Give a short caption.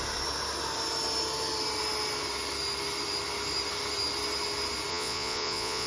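Power polisher with a foam pad running at a steady pitch, buffing the clear coat of a painted motorcycle fuel tank in the final polishing stage.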